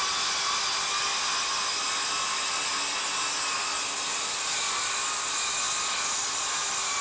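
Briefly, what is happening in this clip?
Makita XSH04 18V brushless sub-compact circular saw with a 6-1/2" blade.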